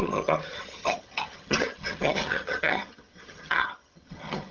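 A person's voice in short broken bursts, speaking or vocalising, with a brief pause a little after the middle.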